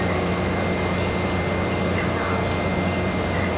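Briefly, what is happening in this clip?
Diesel engines of a Taiwan Railway DR2800-series diesel multiple unit idling while the train stands at the platform: a steady low drone with a constant thin high whine over it.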